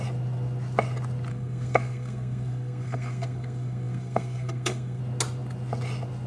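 Knife slicing shiitake mushrooms on a wooden cutting board: irregular sharp taps of the blade meeting the board, the two loudest about a half and one and a half seconds in, over a steady low hum.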